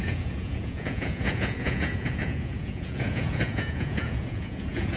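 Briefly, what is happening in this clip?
Double-stack intermodal freight cars rolling past at close range: steel wheels rumbling and clicking on the rails.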